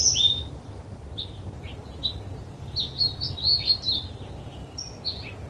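Bird chirping in short bursts of high quick notes: a bright phrase at the start, a few scattered chirps, then a quick run of notes about three to four seconds in, over a faint steady low rumble.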